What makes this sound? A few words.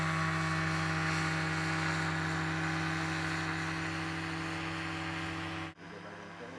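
gyroplane engine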